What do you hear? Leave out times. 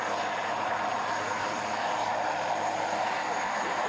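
Military helicopter flying low past, its engines and rotor running loud and steady.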